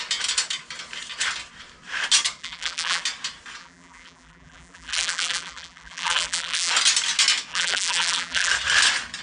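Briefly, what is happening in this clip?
Coiled 3/8-inch aluminium tubing being drawn through a 3D-printed roller tube straightener: the tube rolling over and rubbing against its ball bearings makes rapid clicking in several bursts, with short pauses as it is re-gripped.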